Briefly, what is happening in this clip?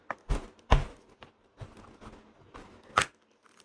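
Durian husk pieces being handled and flesh pods pulled from the rind, giving irregular rustling, tearing and scraping noises with the odd knock.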